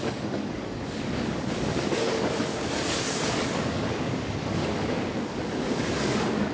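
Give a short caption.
CN double-stack intermodal container train passing close at speed: steel wheels rolling on the rails in a steady, loud rumble, with brief high wheel squeals now and then.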